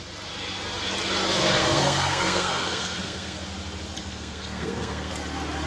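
An engine passing by in the background: its noise swells over about two seconds and then fades away.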